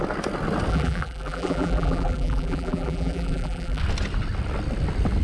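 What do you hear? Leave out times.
Orbea Rallon enduro mountain bike riding fast down a rough moorland trail: wind rushing over the helmet-camera microphone, with the tyres and bike rattling over the ground.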